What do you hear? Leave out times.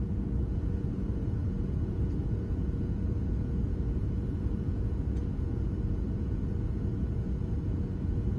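Cabin noise inside a Boeing 737-700 in flight on approach: a steady low rumble of airflow and its CFM56-7B jet engines, with a constant droning hum running through it.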